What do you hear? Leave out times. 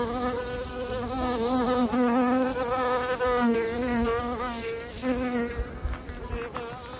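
A bee buzzing as it flies among flowering shrubs.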